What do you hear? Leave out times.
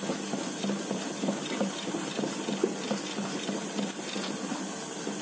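A steady hiss of kitchen background noise, with occasional light clinks and scrapes of a spatula working batter in a stainless steel mixing bowl.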